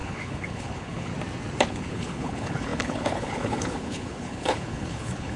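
Steady outdoor street background hum, broken by a few short sharp clicks or taps: the loudest about one and a half seconds in, fainter ones about three and four and a half seconds in.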